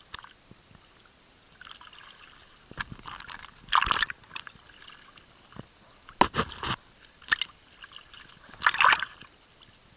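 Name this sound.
water splashing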